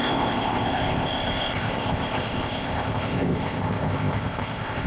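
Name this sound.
train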